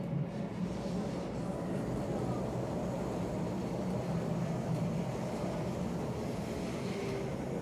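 Singapore MRT Downtown Line train running between stations, heard from inside the carriage: a steady, loud noise of wheels on rail and traction equipment.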